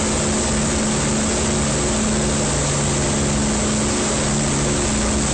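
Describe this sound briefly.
The four Rolls-Royce Merlin V12 engines and propellers of Lancaster bomber PA474 running steadily on final approach to land, heard from inside the aircraft's nose over a constant rush of airflow.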